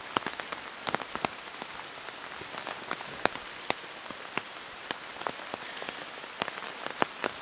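Steady rain falling, with individual drops tapping sharply and irregularly close to the microphone.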